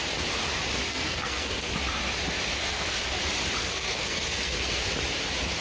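Wind on the microphone: a steady rushing noise with a low rumble, and faint scattered ticks and rustles from footsteps and brushing grass on the trail.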